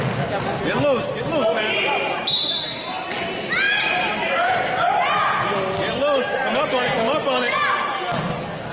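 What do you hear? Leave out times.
Basketball game sounds in a gym: a ball bouncing on the hardwood floor while players and spectators call out.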